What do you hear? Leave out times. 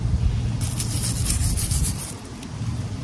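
Hand-scrubbing the grease off a Honda B-series transmission case, in repeated stretches of rubbing strokes.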